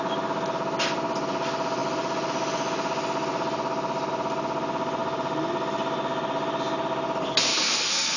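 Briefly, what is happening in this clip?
Bogdan trolleybus's on-board air compressor running steadily, heard from inside the cabin as a hum of several steady tones while the vehicle stands.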